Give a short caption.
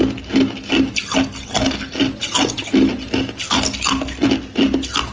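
Hard ice cubes crunched between the teeth, close to the microphone.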